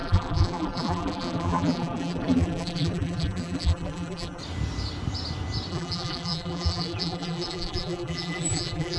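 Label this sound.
crossing bell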